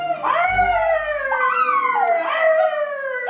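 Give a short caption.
A man and a brown poodle howling together.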